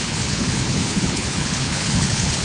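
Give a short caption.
Heavy rain falling steadily, with repeated low rolls of thunder rising and fading.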